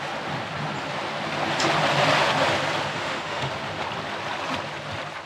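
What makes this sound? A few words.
boat wake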